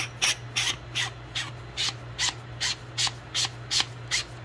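Fingertips rubbing oil onto the O-rings of an oil catch can's fittings: short, even rubbing strokes, about two and a half a second.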